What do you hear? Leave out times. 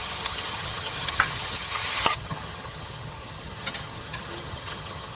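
Battered mugwort deep-frying in a small pan of hot cooking oil: a steady sizzle with sharp clicks of metal tongs turning the pieces.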